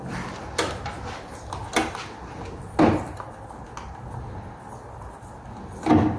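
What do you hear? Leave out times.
Irregular small clicks and knocks, about eight in all, as wires are handled and pushed into place at the connection point of a wall-mounted split air conditioner's indoor unit.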